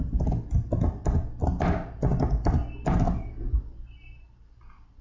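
Typing on a computer keyboard: a quick run of keystrokes for about four seconds, then stopping.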